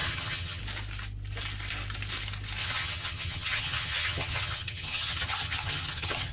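Plastic crinkling as a taped strip of small plastic bags of diamond-painting drills is handled and laid out, with a steady low hum underneath.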